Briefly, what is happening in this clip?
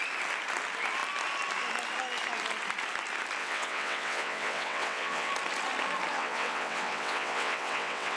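Audience applauding and cheering, with voices calling out over dense, steady clapping.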